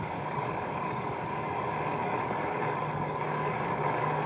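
Hiss and static from an off-air weather radio recording, with a steady tone running through it, growing gradually louder.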